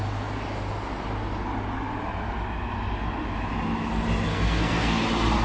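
Road traffic on a busy street: a steady rumble of car engines and tyres. In the last couple of seconds one vehicle's engine hum grows louder as it passes close by.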